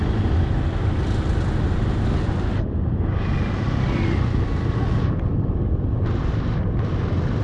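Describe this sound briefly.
Steady rush of wind on the microphone over a motorbike's running engine while riding along a street.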